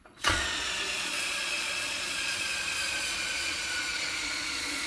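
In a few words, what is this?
drill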